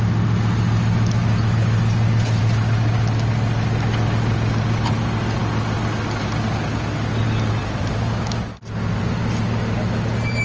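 Bugatti Veyron's 8.0-litre quad-turbo W16 engine running steadily at idle, a deep even hum. The sound drops out for an instant about eight and a half seconds in.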